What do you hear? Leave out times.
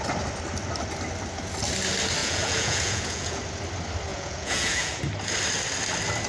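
Ponsse Wisent forwarder's engine running with a steady low drone as the machine drives on its bogie tracks, with the track chains clanking and branches crunching under the wheels.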